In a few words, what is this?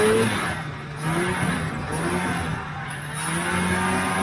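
snowmobile engine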